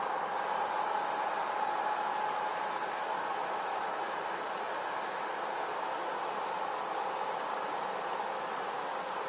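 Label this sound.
model train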